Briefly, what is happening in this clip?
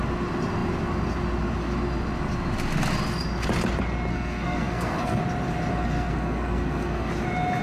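TTC H6 subway car running on steel rails through a tunnel: a steady rumble of wheels and motors with a constant hum.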